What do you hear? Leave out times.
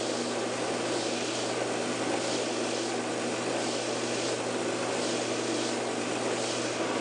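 Bench belt sander running steadily under its motor, with a workpiece pressed against the abrasive belt in passes that brighten the sound at intervals.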